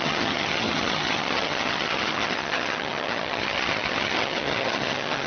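Sea waves washing onto a sandy beach: a steady rush that swells a little about halfway through and again near the end.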